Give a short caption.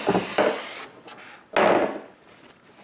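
Metal tools knocking and clinking against a bench vise and a small electric motor.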